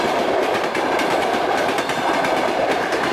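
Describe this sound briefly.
TEP70 diesel locomotive passing close by.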